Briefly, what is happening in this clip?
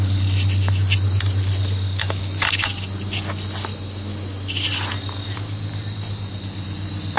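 Crickets chirring steadily in one high tone over a low, steady hum.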